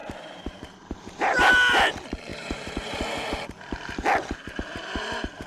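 Dogs barking and yelping as they run, over a fast, steady run of low thumps from their paws. The loudest bark comes about one and a half seconds in, with shorter ones near four and six seconds.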